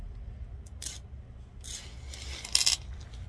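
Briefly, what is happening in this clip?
Gloved hands handling the leafy stems of a Dioscorea elephantipes vine on its trellis: three short rustling, scraping sounds.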